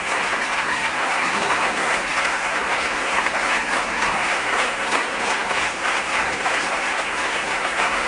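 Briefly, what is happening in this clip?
Large audience applauding steadily, a dense unbroken clapping.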